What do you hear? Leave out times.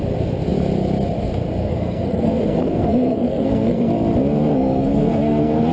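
Dirt bike engine under way, its revs rising and falling again and again as the throttle opens and closes.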